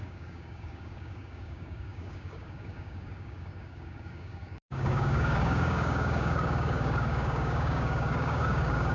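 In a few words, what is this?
outboard motor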